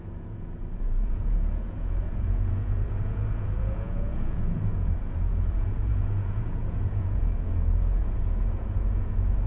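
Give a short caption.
Scania OmniLink single-deck bus heard from inside the passenger cabin: its engine running with a steady low rumble, quieter for a stretch.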